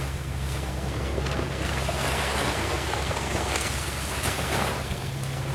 Brooklyn, NY, USA - Coney Island Creek Park
Coney Island Creek Park.
Zoom H4n
November 2016